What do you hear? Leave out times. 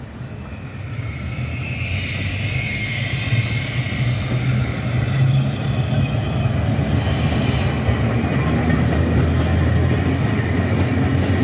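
A Manx Electric Railway tram towing an open trailer car rolls past close by.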